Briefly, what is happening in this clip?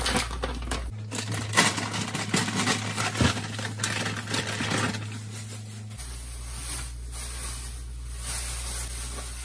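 Plastic food packaging crinkling and rustling as it is handled, among clicks and knocks of kitchen items.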